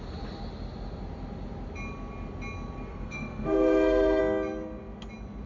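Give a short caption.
Diesel locomotive's multi-chime air horn sounding the grade-crossing signal, long, long, short, long, over its steady engine. Later the engine gets louder and pulses as the locomotive rolls slowly past close by.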